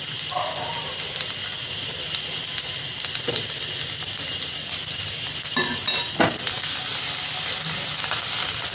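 Green chillies and ginger strips sizzling and crackling in hot ghee in a frying pan over a low gas flame, the tempering (tadka) stage. A few sharp knocks sound about six seconds in.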